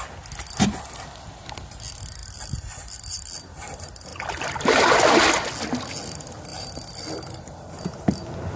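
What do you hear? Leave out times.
Handling noise from a covered phone.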